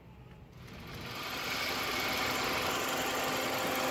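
Engine bay of a running 2006 Toyota Premio with its newly fitted Toyota clutch-type A/C compressor engaged: a steady mechanical whirr with a hum, heard close up. It swells in about a second in, then holds level.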